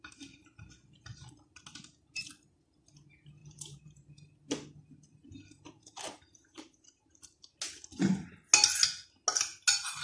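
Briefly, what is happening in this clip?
Chewing, with bread rubbed around a plate to mop up the sauce.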